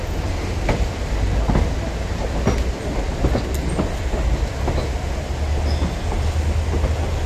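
Indian Railways passenger coach rolling at low speed on leaving the station, under a steady low rumble. Its wheels clack over rail joints and points roughly once a second, at uneven spacing.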